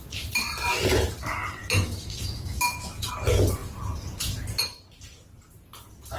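Metal spoons and chopsticks clinking and scraping against bowls and a metal tray as two people eat, a few light clicks at uneven intervals, going quieter for a moment near the end.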